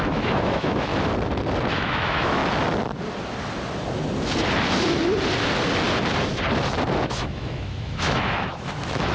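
Freefall airstream blasting across the microphone of a skydiver's camera: a loud, continuous rush of wind noise with uneven surges.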